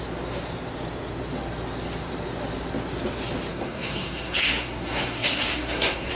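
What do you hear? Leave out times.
Small handheld butane torch hissing steadily as its flame is passed over wet epoxy resin to pop surface bubbles.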